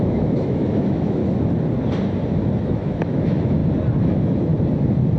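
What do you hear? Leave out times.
Hurricane-force wind and driving rain buffeting the microphone, a loud steady rumble.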